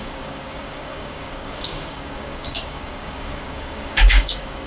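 Computer mouse clicks over near silence: a quick double click about two and a half seconds in, and another short cluster of clicks about four seconds in, with a faint low thud under them.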